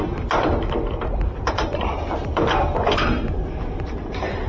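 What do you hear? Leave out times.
Irregular knocks, clicks and clatter of a washing machine's sheet-metal cabinet and plastic top being pried and lifted by hand, some of them sharp and loud.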